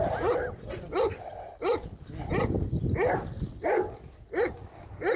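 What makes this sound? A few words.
dog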